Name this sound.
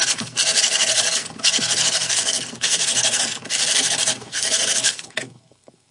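sanding stick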